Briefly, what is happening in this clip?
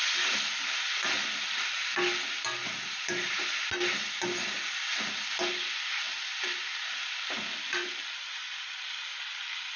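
Chopped onions, tomatoes and green chillies sizzling in oil in a steel kadai while a steel spoon stirs them, scraping and clinking against the pan.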